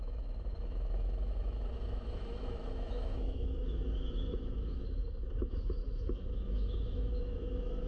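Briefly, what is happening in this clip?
Rental go-kart engine running at speed, heard from the driver's seat, with a high squeal coming and going several times.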